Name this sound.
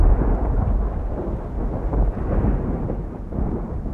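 rumble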